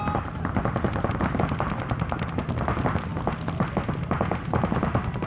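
Paintball markers firing: rapid, irregular pops from several guns overlapping, several shots a second.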